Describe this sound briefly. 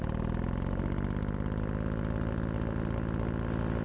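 Loud, fast mechanical hammering.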